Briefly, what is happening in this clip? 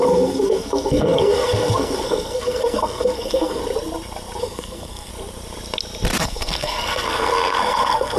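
Pool water heard with the microphone underwater.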